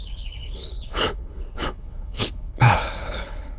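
A man sniffing and breathing hard through his nose several times in short bursts, then a longer, louder breath or cough about two and a half seconds in.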